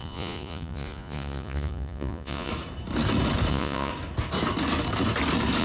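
Sectional drain-cleaning machine running, its spinning steel cable rattling inside a roof plumbing vent pipe while clearing a drain stoppage; the clatter grows louder about three seconds in, with one sharp click near the end.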